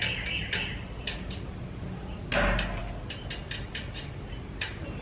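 A thin rod stirring enamel paint in a metal paint can, with a series of light clicks and taps against the can and one louder knock about two and a half seconds in.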